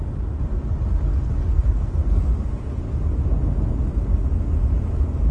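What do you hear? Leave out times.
Car driving on a wet dirt road: a steady low rumble of engine and tyres.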